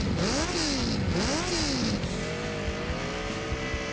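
Sport motorcycle engine revved in three quick blips, each rising and falling in pitch, then running at a steady speed that drops slightly near the end.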